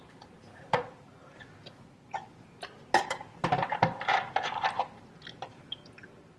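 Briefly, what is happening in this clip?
Plastic Coca-Cola bottle being handled and drunk from, with liquid sloshing inside. Scattered clicks and knocks come from the plastic, and there are two busier stretches of handling and liquid noise.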